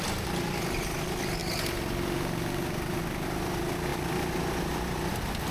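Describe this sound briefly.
Go-kart driving at speed, heard from onboard: a steady, loud engine drone over a heavy low rumble, its pitch holding through stretches and dipping briefly between them.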